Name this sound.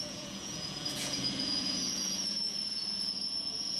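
train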